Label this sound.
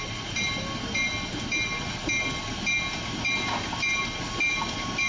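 steam locomotive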